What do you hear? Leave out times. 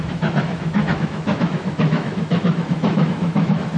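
Steam locomotive hauling a train of coaches under steam, its chimney exhaust beating in a steady rhythm over a hiss of steam.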